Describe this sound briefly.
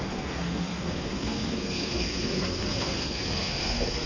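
A train rolling past close by, its wheels running on the rails with a steady noisy rumble.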